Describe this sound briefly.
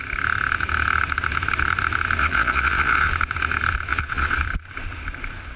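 Two-stroke dirt bike engine revving hard and easing off over and over, its pitch climbing and dropping again and again with throttle and gear changes.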